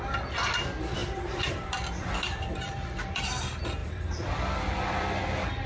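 Light metallic clicks and clinks, about five of them spaced roughly a second apart, from an air rifle and its pellets being handled.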